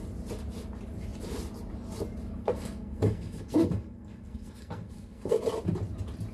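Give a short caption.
Handling noise as a red strap is wound around the hub of a washer's plastic basket: rubbing.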